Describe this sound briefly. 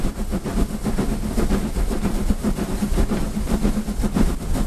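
Southern Railway S15 class 4-6-0 steam locomotive working hard up a steep incline: a steady, loud mix of its exhaust and the train's wheels running on the rails.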